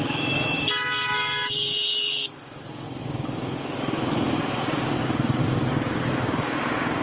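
A vehicle horn sounds for about a second and a half, starting about half a second in, over the steady running of a motor vehicle's engine.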